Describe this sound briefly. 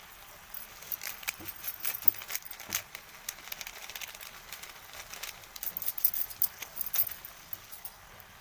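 Steel spatula scraping and clinking against a steel kadai as chopped spinach is stirred, in scattered strokes.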